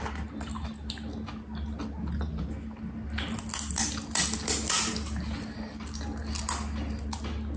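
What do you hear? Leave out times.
Close-miked chewing and crunching of crisp pani puri (golgappa) shells.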